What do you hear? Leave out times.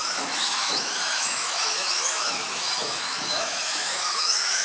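Several small electric radio-controlled off-road model cars racing, their motors giving overlapping high-pitched whines that rise and fall as they speed up and slow down.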